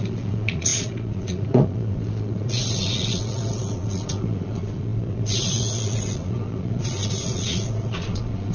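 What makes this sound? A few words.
airbrush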